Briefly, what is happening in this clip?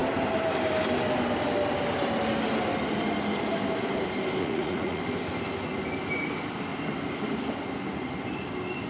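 JR 205 series 5000-subseries electric train pulling into a station: its running noise swells as it approaches, and the traction motors' whine falls in pitch as it brakes.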